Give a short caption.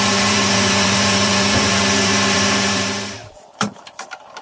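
Metal lathe running with a steady whine from its motor and gears, the spindle turning a small metal part.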